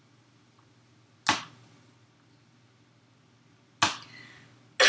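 A woman with bronchitis coughing a harsh, chesty cough. A single cough comes about one and a half seconds in and another about four seconds in, then a quick run of hacking coughs right at the end.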